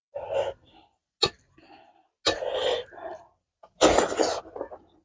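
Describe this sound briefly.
Close-miked eating noises from a person eating with very hot dalle chilli.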